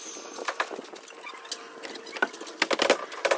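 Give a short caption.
Sped-up construction sound of siding being nailed on: rapid clicking and knocking from nail-gun shots and handling of the boards, run together into a dense patter.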